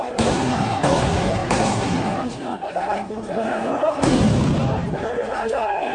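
Several loud sudden bangs, the first about half a second in and another past the four-second mark, each trailing off in a rush of noise, over a crowd's chatter.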